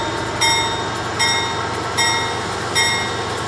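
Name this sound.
locomotive bell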